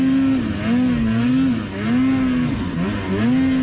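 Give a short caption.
Two-stroke mountain snowmobile engine revving hard and easing off again and again as the sled is ridden through deep powder, its pitch rising and falling with each throttle blip.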